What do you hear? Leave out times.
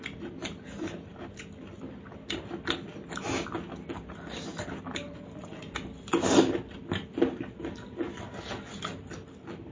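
Close-miked chewing and biting by two people eating spicy homemade flat noodles with their fingers: a steady run of irregular mouth clicks and smacks, with a few louder bites.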